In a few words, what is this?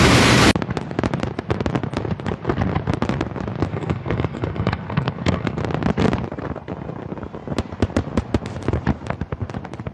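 fireworks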